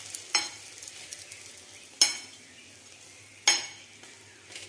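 Egg-dipped bread slices sizzling in oil on a flat metal pan, with a metal spatula scraping and clinking against the pan three times.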